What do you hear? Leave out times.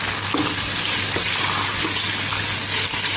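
Chicken pieces sizzling in hot oil in a karahi while a wooden spatula turns them.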